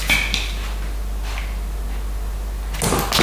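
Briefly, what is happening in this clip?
Two cats play-fighting on a tile floor.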